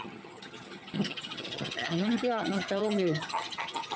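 Mouth sounds of eating crisp fried lumpia (spring rolls): crunchy bites and chewing clicks, with two wordless hummed sounds, rising then falling in pitch, about two seconds in.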